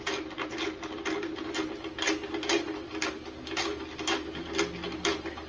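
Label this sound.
ratchet wrench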